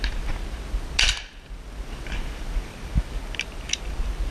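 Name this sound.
shotgun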